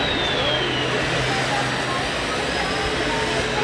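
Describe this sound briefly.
Steady background chatter of many people.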